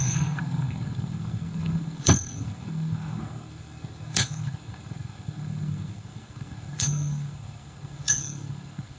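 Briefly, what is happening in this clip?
Metal-wheel Beyblade spinning tops whirring in a plastic stadium with a low steady hum.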